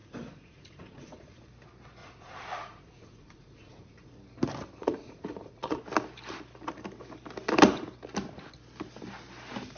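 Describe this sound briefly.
A person eating: bites and chewing, with scattered short sharp clicks now and then.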